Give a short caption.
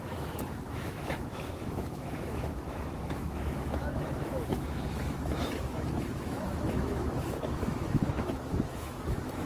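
Wind buffeting a phone microphone, a loud, uneven low rumble throughout.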